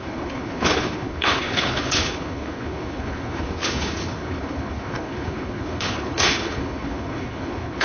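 Plastic clicks and knocks as the housing parts of a portable embroidery machine are pulled apart and handled, a few scattered sharp clacks. Near the end comes a heavier, longer low thump as the machine is set down on the wooden bench.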